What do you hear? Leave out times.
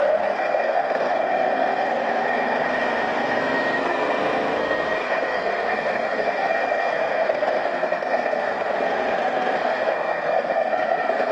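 A small vehicle engine running as it travels along the road, with a steady rapid pulse.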